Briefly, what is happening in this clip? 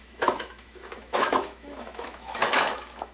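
Wooden kitchen drawers and the things inside them knocking and clattering in about six short bursts as a toddler pulls at a drawer handle and climbs into an open bottom drawer.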